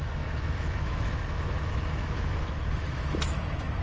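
Cummins ISX diesel of a 2008 Kenworth W900L running steadily at low speed, heard from inside the cab as a low rumble. A single light click comes near the end.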